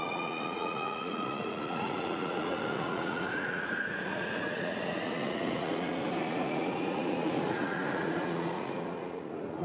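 Subway train pulling out and accelerating: its traction motors give a whine of several tones that rises steadily in pitch, over a steady rumble of wheels on rail. The sound eases off near the end.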